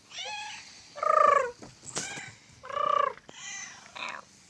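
Cat meowing: a series of about four separate meows, the second the loudest.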